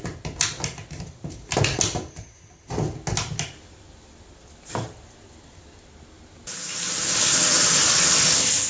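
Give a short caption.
A screwdriver scraping and knocking against the plastic housing of a condensate pump as sludge is cleaned out of it, with water running in a tub.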